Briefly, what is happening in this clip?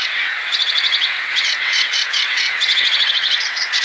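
A sedge warbler singing in reeds.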